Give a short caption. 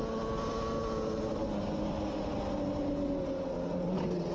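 Yamaha Banshee ATV's twin-cylinder two-stroke engine running hard, heard from the rider's seat.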